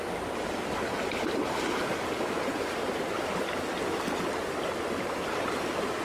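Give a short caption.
Shallow rocky stream flowing steadily.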